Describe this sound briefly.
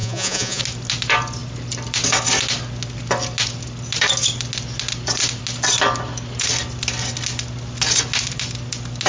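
Metal tongs picking up and setting down chunks of lit lump charcoal on a concrete table. There are irregular clinks and clatters as the tongs grip and the coals knock against each other and the slab.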